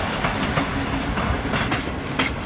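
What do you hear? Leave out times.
Ol49 2-6-2 steam locomotive hauling a passenger train past.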